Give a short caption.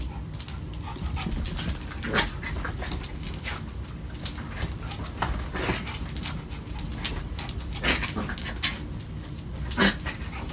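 Small dogs playing.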